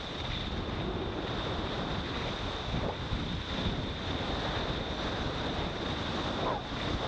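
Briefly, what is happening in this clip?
Wind buffeting an action camera's microphone during a fast ski run, with the rush of skis over the snow underneath.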